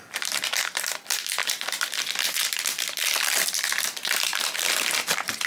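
Foil blind-box pouch crinkling and crackling as it is torn open and handled, in a dense run of quick crackles that stops near the end.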